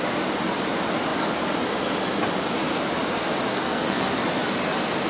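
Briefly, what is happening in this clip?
Steady city street noise of traffic and crowds blended into a constant hum, with a high hiss wavering above it.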